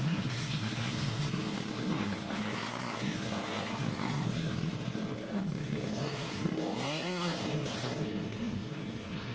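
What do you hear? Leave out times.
Motocross bike engines racing on the track, revving hard with their pitch climbing and dropping again and again as the riders work the throttle and gears.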